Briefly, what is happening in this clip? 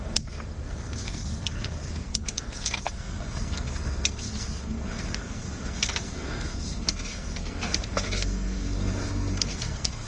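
Drain jetter's engine running steadily, with scattered clicks and knocks of handling over it.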